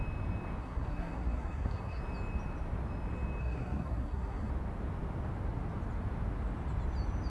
Sint Barbara, Binckhorst, The Netherlands - weiland bij begraafplaats
meadow by graveyard. Birds. Distant trucks, machines, trains... Soundfield Mic (ORTF decode from Bformat) Binckhorst Mapping Project